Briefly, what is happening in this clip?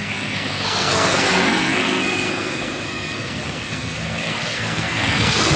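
Motor scooters and cars passing one after another on a rain-soaked road, their tyres hissing through the surface water over the engine noise. Each pass swells and fades; there are about five.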